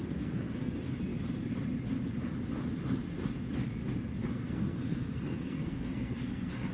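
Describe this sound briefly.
Freight train of empty steel bulkhead flatcars rolling past close by: a steady low rumble of steel wheels on rail, with repeated clicks of the wheels over the rail joints.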